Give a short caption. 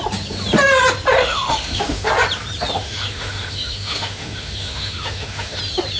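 A brood of chicks peeping continuously in short high chirps, with adult chickens clucking.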